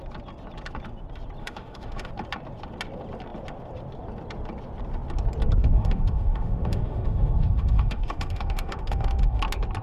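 Close rustling and rumbling handling noise with scattered sharp clicks as a bolt is threaded in by hand. The rumble gets louder about five and a half seconds in, and the clicks come thickest in the later part.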